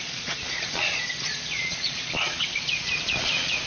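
Small birds singing: a quick run of short falling chirps, mostly in the second half, over a faint steady low hum. A few soft knocks sound through it, the clearest about two and a half seconds in.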